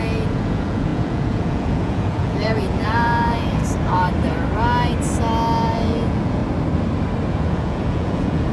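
Road and engine noise inside a car cabin at highway speed: a steady low rumble, with a high-pitched voice heard a few times over it.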